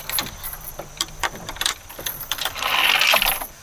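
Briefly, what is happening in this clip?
Metal bolts and hardware clinking and knocking against a wooden board on a pickup truck's bed rail as it is worked on by hand.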